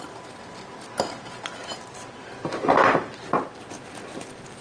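Kitchen handling sounds as a butter-soaked soft pretzel is moved into a glass bowl of cinnamon sugar: a few faint clicks, then about three seconds in a short louder clatter against the glass bowl and a sharp click just after.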